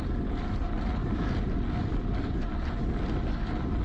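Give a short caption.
Wind buffeting the microphone on a road bike ridden at time-trial race pace, over steady riding noise with a high hum held throughout.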